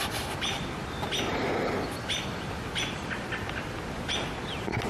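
Small birds chirping in short, high calls repeated about once a second, with a single sharp click near the end.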